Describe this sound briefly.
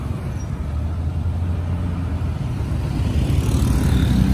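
Road traffic passing close by: the engines of lorries, cars and motorcycles make a steady low rumble, and a vehicle horn toots.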